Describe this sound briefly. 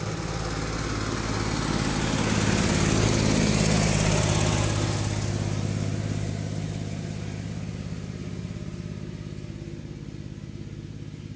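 A motor engine approaches and passes.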